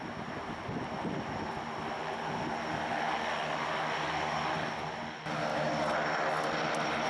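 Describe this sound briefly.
Antonov twin-turboprop transports taxiing, their turboprop engines running with a steady high turbine whine over a propeller drone.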